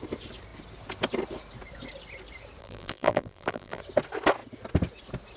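Irregular metallic clicks and knocks from an adjustable wrench and grinder parts being handled while the feeder is unscrewed from the grinder's motor axle, with a faint high chirping repeating behind them.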